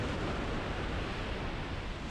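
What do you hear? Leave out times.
Ocean surf breaking and washing up a sandy beach in a steady rush that swells several times, with wind rumbling on the microphone.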